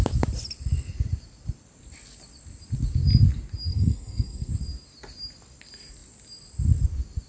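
Wind gusting on the phone's microphone in irregular low rumbling bursts with quiet gaps between. Behind it run a faint steady high insect drone and short high chirps repeating about twice a second.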